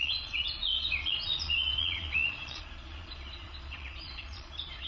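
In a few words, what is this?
bird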